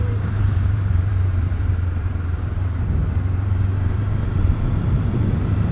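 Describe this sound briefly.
Honda CB500X's parallel-twin engine running steadily while riding, under road and wind noise.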